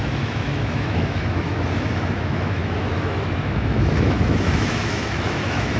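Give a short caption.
Steady drone of a ship's engine mixed with wind on the microphone and sea noise.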